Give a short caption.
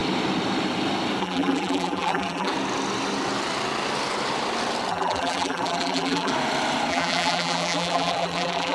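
A pack of street stock race cars running at racing speed, their engines loud and steady, with engine pitch rising and falling as cars pass.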